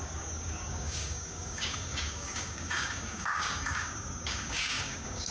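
A cat pawing and scrabbling at the foot of a door and a rubber doormat, trying to get at a small creature hiding under the door: a few short, faint scuffs and taps, the loudest about three seconds in, over a steady low hum.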